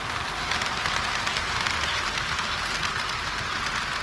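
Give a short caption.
HO-scale model trains rolling over sectional roadbed track.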